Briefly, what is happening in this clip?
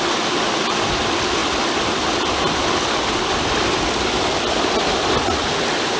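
Stream water running steadily over a rock, an even rushing and splashing.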